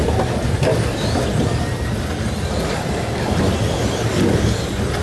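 Electric Traxxas Slash RC short-course trucks running on a carpet track: a steady motor-and-tyre whir with a few sharp knocks, the loudest about four seconds in.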